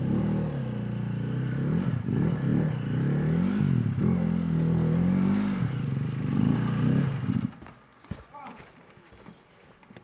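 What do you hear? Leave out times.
Off-road dirt bike engines working up a steep rocky climb.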